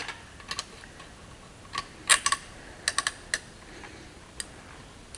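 Scattered light metallic clicks and taps, about a dozen spread unevenly, from a piston ring compressor and piston being handled and fitted against a John Deere 530 engine's cylinder block.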